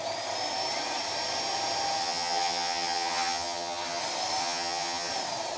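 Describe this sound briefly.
Electric balloon pump running, filling a gold foil letter balloon.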